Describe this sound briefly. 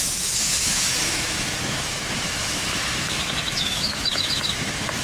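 Alco Type 70 steam locomotive letting off steam.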